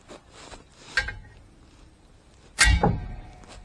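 A heavy splitting maul strikes a wrench fitted on a seized truck lug nut to shock it loose. A lighter metal knock comes about a second in, then a loud metallic clang with a quick second hit, and a ringing that fades.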